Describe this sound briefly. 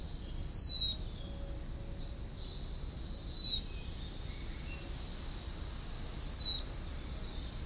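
Common blackbird giving a thin, high whistled call that slides down in pitch.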